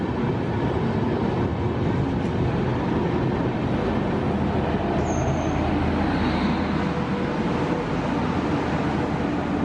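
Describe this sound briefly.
Amrit Bharat Express push-pull train with its WAP-5 electric locomotive running past on the rails.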